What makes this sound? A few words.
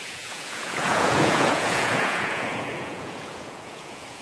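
sea waves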